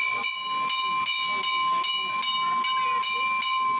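Temple bells ringing during worship: a steady metallic ring with a regular beat of strokes, about three a second.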